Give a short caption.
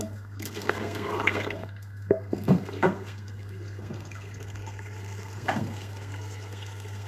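Beef and potato curry being stir-fried on high heat in a clay pot.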